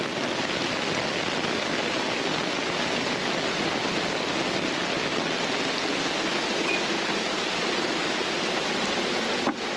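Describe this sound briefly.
Heavy rain pouring down with a steady, dense hiss.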